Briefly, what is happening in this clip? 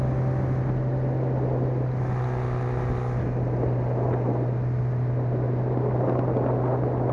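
Small outboard motor running at a steady speed, pushing an inflatable boat along.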